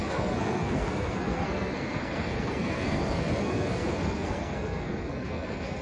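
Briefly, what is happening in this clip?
Small waves breaking and washing up a shingle shore, a steady surf wash, with some wind rumble on the microphone.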